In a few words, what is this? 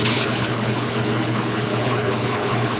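scrubbing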